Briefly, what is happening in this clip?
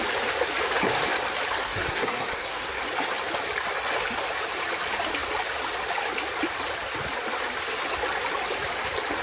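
Water rushing steadily through a breach in a beaver dam as the dammed pond drains.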